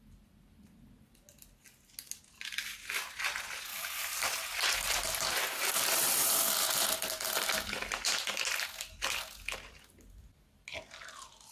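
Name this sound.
slime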